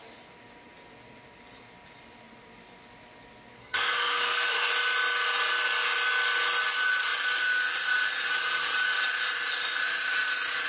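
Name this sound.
band saw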